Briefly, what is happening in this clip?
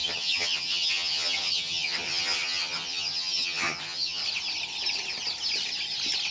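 A flock of young chickens chirping continuously in a dense, high-pitched chorus of many overlapping calls, with an occasional knock.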